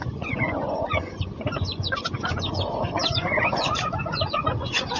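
Birds calling in a rapid run of many short chirps that overlap one another.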